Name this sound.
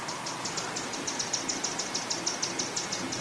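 insect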